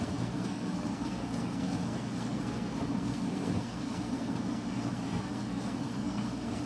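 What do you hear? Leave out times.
Industrial cloth-shredding machine running: a steady low hum under a dense rushing noise.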